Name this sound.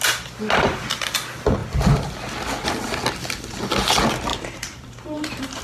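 sticky tape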